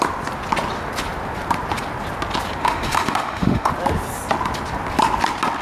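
Rubber handball being struck by hand and smacking off the concrete wall and court during a one-wall doubles rally: a string of sharp, irregular smacks.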